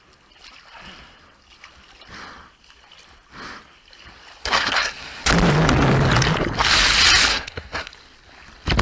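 Water lapping quietly around a board-level camera, then a small wave washes over the board and the microphone about halfway through: a loud rush of churning water lasting about three seconds. A short splash follows near the end.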